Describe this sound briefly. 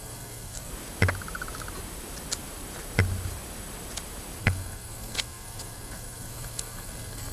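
Glossy pages of a thick auction catalog being flipped by hand, giving irregular short snaps and ticks, a few of them heavier with a low thump, over a steady background hiss.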